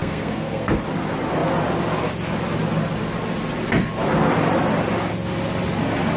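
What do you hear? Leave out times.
Carpet-cleaning extraction machine running, a steady hum and hiss.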